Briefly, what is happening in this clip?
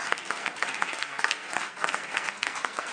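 Audience applauding: a dense, steady stream of many hands clapping.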